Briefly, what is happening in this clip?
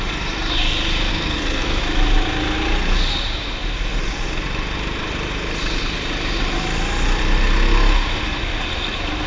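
Go-kart engine heard from on board the kart, its pitch rising and falling over and over as the driver accelerates out of corners and lifts into them, over a steady rush of noise.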